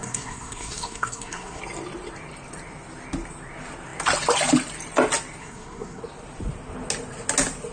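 Wet raw chicken thighs being handled in a plastic colander in a kitchen sink: water dripping and splashing, with a cluster of sharp clacks and knocks around the middle and a few more near the end.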